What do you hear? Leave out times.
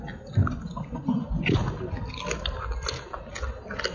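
A baby macaque chewing and biting on a green stem: a string of small, quick clicks and crunches.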